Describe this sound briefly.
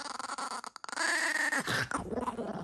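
A Chihuahua growling over its food tray, guarding the food from a reaching hand.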